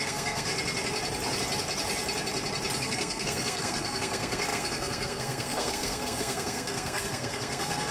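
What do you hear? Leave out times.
INCA60 automatic vacuum packaging machine with CVA 20 vacuum module running, a steady, dense mechanical clatter with no pauses.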